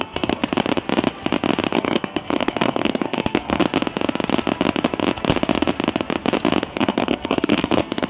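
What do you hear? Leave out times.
Finale barrage of aerial fireworks: a dense, unbroken rapid crackle of bursts and bangs.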